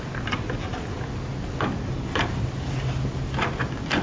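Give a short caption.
Hornby OO-gauge Flying Scotsman model locomotive running laps of its track.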